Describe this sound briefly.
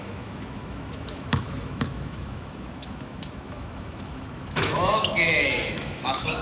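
Basketball bouncing and being dribbled on a court, repeated sharp thuds, with players shouting to each other at times.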